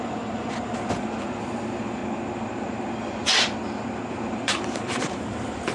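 Handling noises during the engine work: one sharp clatter about three and a half seconds in, then a few light clicks, over a steady background hum.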